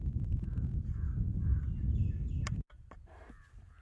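Short bird calls in the background over a low rumble; the rumble cuts off abruptly about three seconds in, and the calls carry on more faintly after it.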